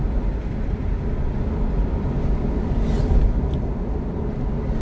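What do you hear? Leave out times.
Steady low rumble of road and engine noise inside a moving car's cabin at cruising speed, with a few brief knocks along the way.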